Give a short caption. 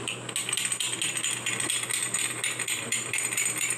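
Brass murukku press being handled as it is filled with dough and assembled.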